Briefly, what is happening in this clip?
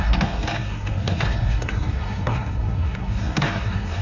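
Small scattered clicks and taps of AA batteries being handled and pressed into the plastic battery holder of an automatic soap dispenser.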